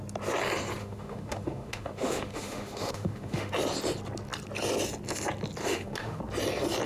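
Close-up eating sounds: people biting into and chewing fried chicken pieces, an irregular run of crunches and bites.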